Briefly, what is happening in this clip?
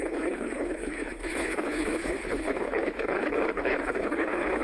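Blizzard wind blowing steadily across the microphone, a continuous rushing noise with no break.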